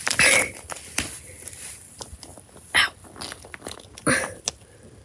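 Small plastic toy figurines handled on concrete: scattered light clicks and taps, one sharp tap a little over half a second in, and two short scraping rustles about two and a half and four seconds in.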